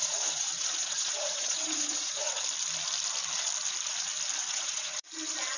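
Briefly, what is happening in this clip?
Pan of kare-kare stew simmering on the stove: a steady watery hiss.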